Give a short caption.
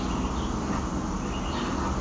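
Plastic spreader drawing body filler (bog) across a bus side-panel skirt.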